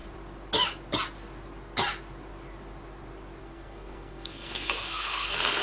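A woman coughs three times in quick short bursts, then blows her nose hard into a tissue for about two seconds, a long airy hiss that gets louder and stops abruptly.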